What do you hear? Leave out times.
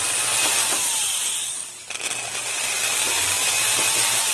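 Jeweler's rotary tool spinning a rubber Cradex abrasive wheel against a ring shank, smoothing the metal. It runs in four bursts, with its speed rising and falling within each run.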